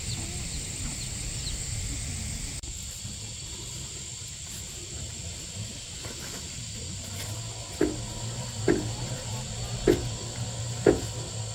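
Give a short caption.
Insects droning steadily at a high pitch across a rural field.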